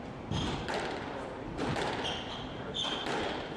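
Squash rally: the ball is struck by rackets and smacks off the walls, about five sharp hits, mixed with short high squeaks of court shoes on the hardwood floor.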